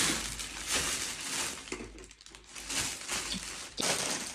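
Plastic bags and snack packets rustling and crinkling as they are handled, irregular and fading briefly in the middle.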